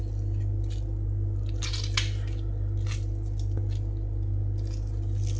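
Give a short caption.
A lemon being squeezed by hand over a mixing bowl: a few short wet squishing rustles.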